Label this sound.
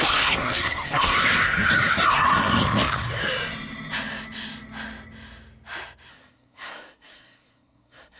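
gasping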